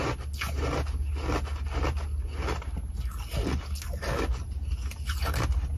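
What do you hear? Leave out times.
Close-up crunching and chewing of Sonic-style nugget ice, rapid repeated crunches, with a plastic spoon scraping and scooping the ice inside a plastic bag.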